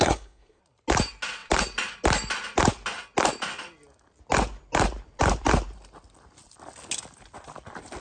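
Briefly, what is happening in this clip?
Staccato P pistol fired rapidly in a USPSA stage run.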